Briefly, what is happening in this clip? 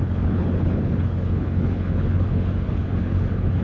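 Bajaj Pulsar N160's single-cylinder engine running steadily at highway cruising speed, under heavy wind and road rush on a helmet-mounted microphone.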